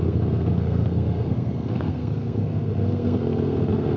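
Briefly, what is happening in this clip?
Camera motorcycle's engine running at a steady low speed, its pitch drifting a little as the throttle changes.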